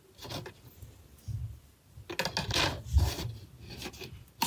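Model railway track being slid and pressed into place on a board by hand: scattered light clicks and rattles of the rails and sleepers. The sharpest click comes about two and a half seconds in, and another just before the end.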